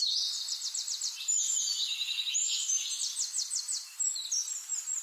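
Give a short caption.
A songbird singing high-pitched phrases of fast trills and chirps.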